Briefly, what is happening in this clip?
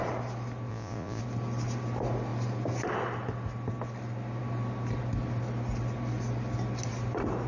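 Hands working samosa dough on a floured countertop: a few bursts of rustling and a run of scattered light taps and knocks.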